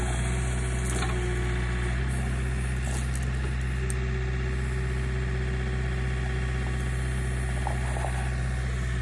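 John Deere backhoe's diesel engine running at a steady, even speed, a constant low drone with no change in pitch.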